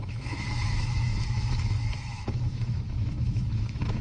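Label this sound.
mountain bike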